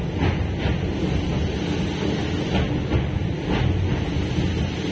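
Passenger train running over a steel truss bridge: a steady, dense rumble of wheels on rails, with a few short clicks scattered through it.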